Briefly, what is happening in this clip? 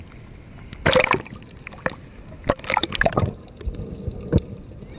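Water splashing and sloshing against a handheld camera as a snorkeler swims with fins, the camera dipping in and out of the surface.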